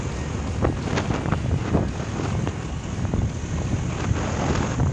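Wind buffeting a phone microphone in gusts while riding a motor scooter, over a steady rumble of the moving vehicle.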